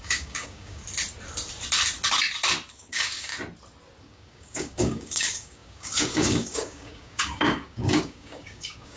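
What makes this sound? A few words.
knife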